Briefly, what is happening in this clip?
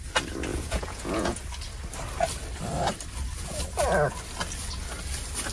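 Great Pyrenees puppies making short grunts and whimpers.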